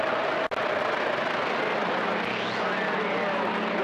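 CB radio receiver static: a steady rushing hiss with faint, garbled voices buried in it. A steady tone sounds until a brief dropout under a second in, and a low hum comes in about halfway through.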